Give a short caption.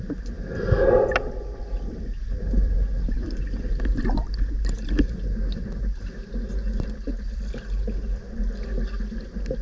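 Underwater sound of a manatee mother squeaking to her calf.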